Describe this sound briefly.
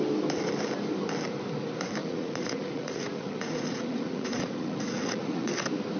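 Stick arc welding on the steel shell of a refrigerator compressor: the electrode crackles and sizzles as it runs a bead along the seam joining the dome to the lower shell, the crackle coming in uneven spurts.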